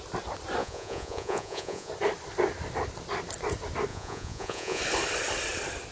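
Dog panting faintly in short, irregular breaths, with a soft hiss for about a second near the end.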